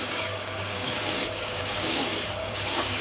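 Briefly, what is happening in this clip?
Benchtop disc sander running with a steady motor hum while the edge of a round wooden board is pressed against the spinning sanding disc; the gritty rasp of sanding comes and goes as the board is turned by hand.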